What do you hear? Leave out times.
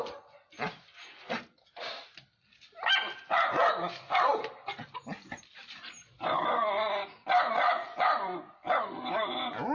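Dogs barking while attacking a Bornean wild cat.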